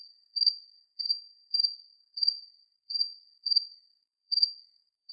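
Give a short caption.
A cricket chirping.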